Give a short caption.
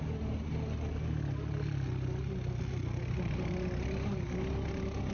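Off-road buggy engine running while the buggy drives, its pitch shifting up and down several times with the throttle.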